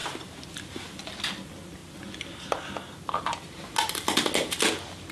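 A crisp snack being bitten and chewed: a few faint clicks, then a quick run of sharp crunches about three and a half seconds in.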